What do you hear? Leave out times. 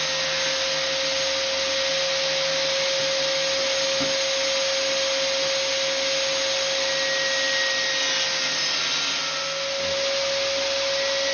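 Table saw running with a steady whine while a wooden board is pushed over the lowered blade, cutting a shallow groove along its edge.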